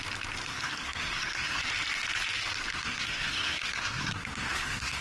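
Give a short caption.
Bicycle riding on a wet, rain-soaked paved path.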